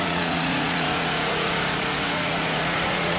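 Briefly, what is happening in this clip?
A mud buggy's engine runs flat out as the buggy churns through a deep mud pit.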